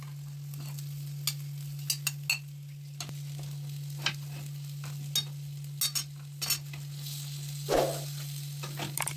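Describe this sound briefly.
A metal knife and spatula tapping and scraping against a frying pan while cutting and lifting a baked egg-and-potato dish, with light sizzling and a steady low hum underneath.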